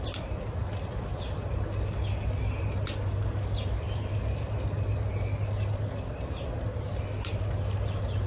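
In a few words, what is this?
pruning shears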